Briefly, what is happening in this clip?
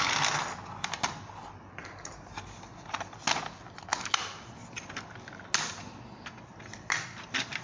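Plastic Thunder Lynx toy vehicle being handled.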